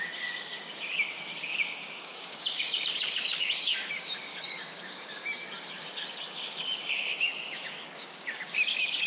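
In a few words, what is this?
bird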